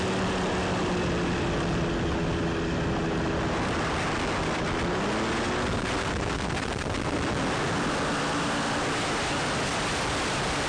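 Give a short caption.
Paramotor trike's Rotax 462 two-stroke twin engine and propeller running in flight, over a steady rush of wind.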